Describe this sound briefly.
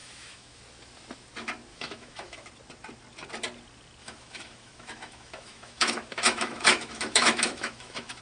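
Scattered clicks, taps and knocks of a GeForce GT 630 graphics card being handled and fitted into the expansion slot of an open desktop computer case.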